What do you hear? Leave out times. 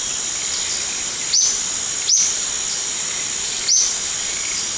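Forest ambience: a steady high-pitched insect drone.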